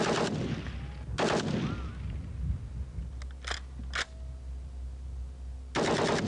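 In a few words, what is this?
rifle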